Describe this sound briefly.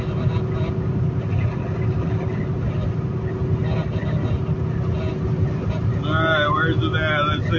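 Inside a semi-truck cab at highway speed: the diesel engine and road noise keep up a steady low drone with a constant hum. Short stretches of a voice come and go a few times.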